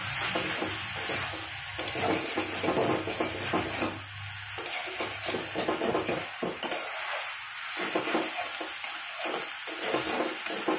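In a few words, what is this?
cooking pan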